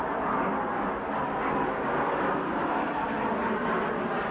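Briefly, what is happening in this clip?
A steady engine rumble, growing slowly louder, as of a large vehicle or aircraft passing.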